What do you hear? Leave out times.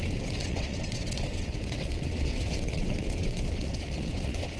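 Steady rumble of a fishing boat's engine mixed with the rushing hiss of water spray on the sea surface.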